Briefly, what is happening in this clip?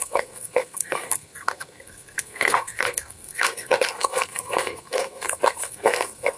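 Slate pencil being chewed close to the microphone.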